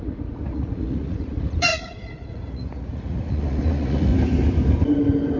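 A ČD class 471 CityElefant double-deck electric train gives one short horn toot about one and a half seconds in. It then runs past close by: a rising rumble of wheels on rail with a steady whine from its electric traction equipment.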